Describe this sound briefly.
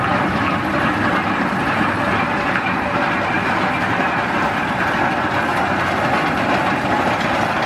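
A John Deere tractor working a roller-crimper in cereal rye.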